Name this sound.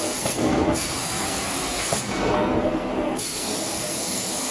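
spray gun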